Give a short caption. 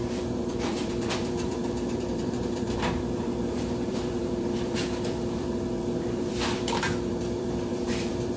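A steady mechanical hum, with a few light knocks as king crab legs are pushed into a stainless steel pot.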